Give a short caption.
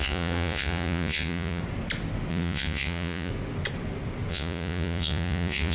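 Caged lovebirds chirping.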